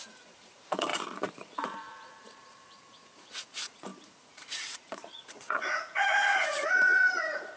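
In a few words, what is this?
rooster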